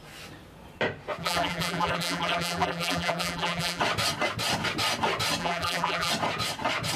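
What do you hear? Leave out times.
Hand plane taking rapid, repeated strokes across the edge of a cherry board, a rasping shave of wood on each pass.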